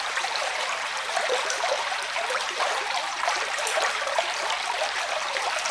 Lithuania, Utena, at the tube
November 2011